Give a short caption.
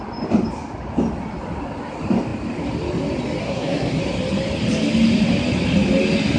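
ED4M electric train pulling away from a station platform.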